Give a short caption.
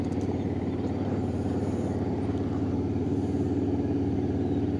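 Steady low drone of a distant motorboat engine, slowly growing louder.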